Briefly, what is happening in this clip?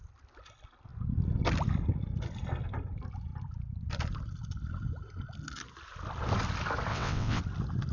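Seawater sloshing and lapping against the hull of a small outrigger fishing boat on choppy sea, with a low rumble of wind on the microphone that swells and fades, and now and then a short knock.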